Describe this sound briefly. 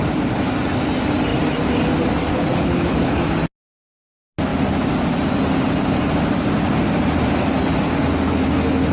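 Industrial laundry machinery running with a steady hum and a low drone.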